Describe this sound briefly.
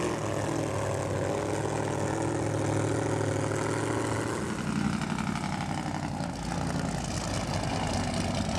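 Lifted four-wheel-drive trucks' engines revving hard while driving through a mud bog.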